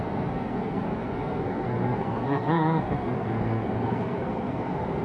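Steady hum of a car's engine and tyres heard from inside the cabin. A short wavering voice sound comes about two and a half seconds in.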